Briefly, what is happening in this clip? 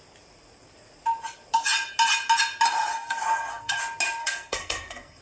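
A metal spoon scraping and knocking against a frying pan and the rim of a steel pot as oil is scraped out of the pan.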